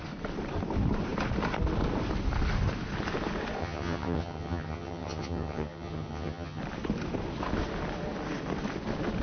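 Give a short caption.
Mountain bike rolling over a dirt trail thick with dry fallen leaves: continuous tyre noise through the leaf litter with the clicks and rattles of the bike over bumps, louder in stretches.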